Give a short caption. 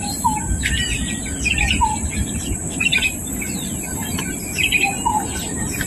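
Wild birds calling.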